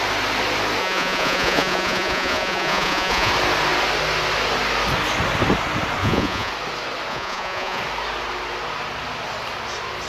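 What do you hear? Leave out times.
Steady ventilation fan hum and air noise in a steel ship passageway, with footsteps and a few clicks.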